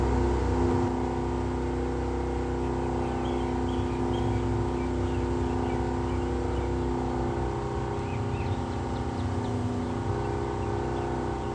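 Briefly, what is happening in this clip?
Diesel locomotive engine running at a steady speed: a constant drone with several held notes that never rise or fall.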